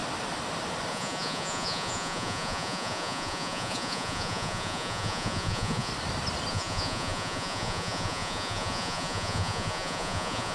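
Steady outdoor background noise with a few faint, short, high bird chirps scattered through it, most of them about a half to two seconds in, and a brief low rumble around five and a half seconds in.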